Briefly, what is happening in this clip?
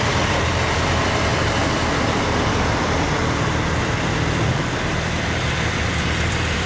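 A convoy of heavy diesel trucks driving past one after another, engines running and tyres on the road, making a steady rumble that doesn't let up.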